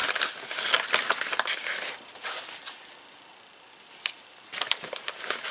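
Paper and plastic packaging crinkling and rustling as it is handled, in two stretches with a quiet lull a little past halfway.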